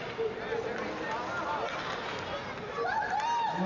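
Voices of spectators and players calling out and shouting during a youth ice hockey game, over the scrape of skates on the ice. The calls grow louder about three seconds in.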